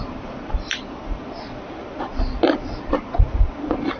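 Close-miked mouth sounds of a person biting and chewing a muscadine grape: soft wet smacks with a few short, sharp clicks.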